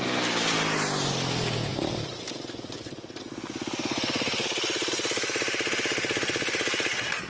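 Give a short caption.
Aprilia SX 125's single-cylinder four-stroke through a GPR Furore Carbon aftermarket exhaust. With the dB-killer fitted, the bike accelerates in.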